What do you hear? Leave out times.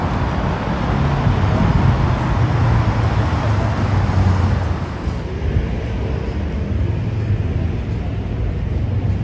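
Street traffic on a wet city road: engines running low and tyres hissing on the wet surface.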